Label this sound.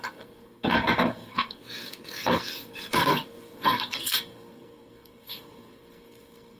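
dishes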